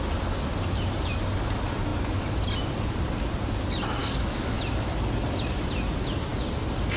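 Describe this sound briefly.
Outdoor ambience: a steady low rumble with faint, short chirps of small birds scattered throughout.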